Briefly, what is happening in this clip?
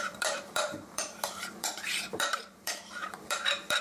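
Metal spoon clinking and scraping against a glass bowl in a quick, uneven run of taps, as thick sour-cream batter is scraped out over syrniki in a glass baking dish.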